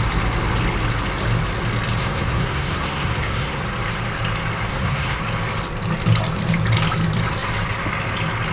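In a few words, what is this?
water tap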